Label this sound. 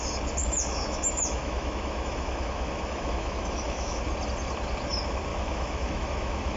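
bird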